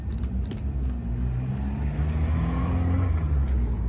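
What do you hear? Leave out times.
Modified cars pulling away one after another on a wet road, engines revving up and falling away as each one passes.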